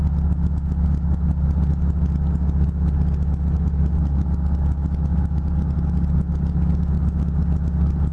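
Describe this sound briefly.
Single-engine light aircraft's piston engine and propeller droning steadily in flight, heard from inside the cockpit.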